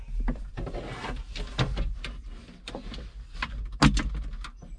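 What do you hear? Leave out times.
A hard plastic dash trim panel knocking, clicking and rattling against a tractor's console as it is worked into place by hand, in irregular strokes.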